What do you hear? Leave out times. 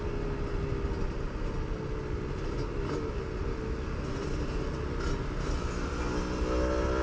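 Kawasaki Ninja RR 150's two-stroke single-cylinder engine heard from the saddle while riding. It holds a steady pitch.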